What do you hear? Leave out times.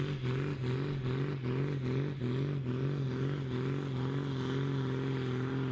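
John Deere tractor's diesel engine running hard under load on a tractor pull, a steady full-throttle note while it drags the weight sledge.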